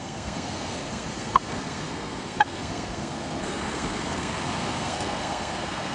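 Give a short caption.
A woman crying.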